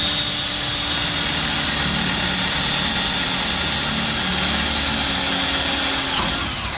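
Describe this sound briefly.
DeWalt cordless drill running steadily at full speed, boring 3/16-inch pilot holes through sheet metal.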